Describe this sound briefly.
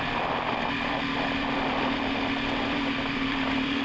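Off-road motorcycle engine running steadily as the bike rides along a gravel dirt track, its pitch rising and falling a little with the throttle, under a constant rush of wind and tyre noise.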